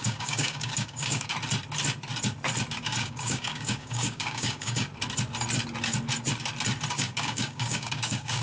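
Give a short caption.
Clockwork mechanism of a 1930s windup acrobat toy running, a rapid, steady clatter of clicks as the celluloid figures spin and twirl on the wire trapeze.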